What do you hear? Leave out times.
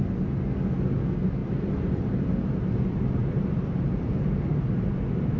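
A car driving along a road.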